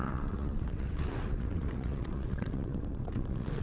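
Strong wind buffeting the microphone: a loud, rough, low rumble, cut off abruptly at the very end.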